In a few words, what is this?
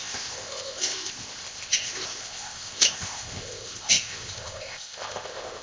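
frying food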